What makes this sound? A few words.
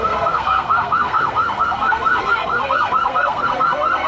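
police siren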